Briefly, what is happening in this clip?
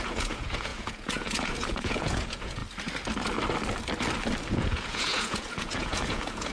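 Mountain bike ridden down a rough dirt singletrack: tyres rumbling over dirt, roots and rocks, with a constant rattle of chain and frame and knocks from the bumps.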